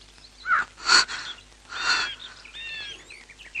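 Birds calling in short chirps and whistled notes, several in quick succession in the second half, with one brief breathy sound about a second in.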